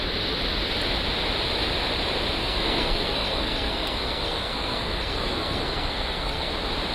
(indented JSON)
{
  "title": "橋仔村, Beigan Township - sound of the waves",
  "date": "2014-10-13 16:38:00",
  "description": "Sound of the waves",
  "latitude": "26.23",
  "longitude": "119.99",
  "altitude": "182",
  "timezone": "Asia/Taipei"
}